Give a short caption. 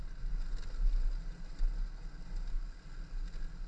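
Enduro motorcycle engine running while the bike is ridden, its loudness rising and falling, over a heavy low rumble.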